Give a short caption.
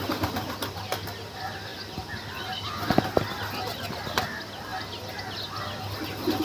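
Rock pigeons' wings flapping in short bursts as birds flutter and take off among the flock.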